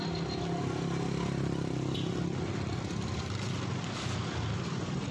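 Motorcycle engine running steadily while riding along a street, with road noise.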